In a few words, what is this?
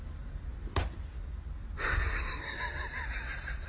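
laughter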